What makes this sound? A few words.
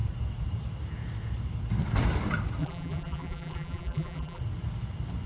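garbage truck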